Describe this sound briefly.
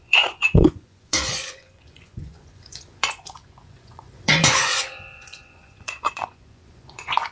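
Metal slotted spoon clinking against a small glass jar and the rim of a stainless steel pot as soft cooked peppers are spooned into the jar: a string of separate sharp clinks, some ringing briefly.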